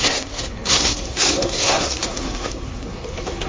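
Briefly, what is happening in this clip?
Background voices and market bustle, with frequent short clicks and rustles of handling.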